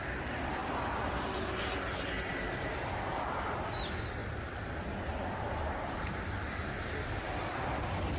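City street ambience: steady road-traffic noise with faint, indistinct voices of passers-by. A low rumble swells louder near the end.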